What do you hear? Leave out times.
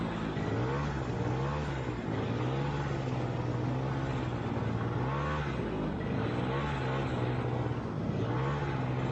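Vintage AMF Ski Daddler snowmobile's single-cylinder two-stroke engine running under way, its pitch rising and falling again and again as the throttle is worked.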